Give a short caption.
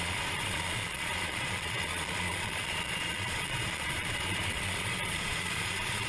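Single-engine light aircraft's engine and propeller running with a steady drone, heard from inside the cockpit, on approach to a grass airstrip.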